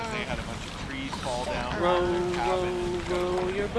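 A voice sings or hums wordless notes, gliding at first and then holding long, steady notes through the second half. Under it runs a steady low rumble of wind and water noise on the microphone.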